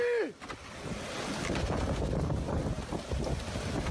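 Strong storm wind gusting and buffeting the microphone in a rough, heavy rush. At the very start a short cry falls in pitch and breaks off.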